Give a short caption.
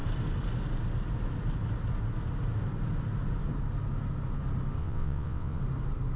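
Audi S6 Avant's 4.2-litre V8 droning steadily at high autobahn speed, heard from inside the cabin over an even rush of road and wind noise.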